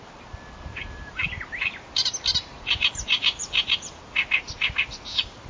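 A small songbird singing: a chattering run of quick chirps, about five a second, starting about a second in and stopping shortly before the end.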